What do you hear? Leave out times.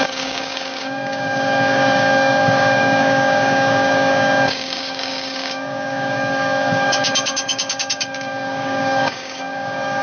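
MIG welding on steel plate: the arc crackles in several separate bursts of tack welds and short beads, over a steady hum that runs between them.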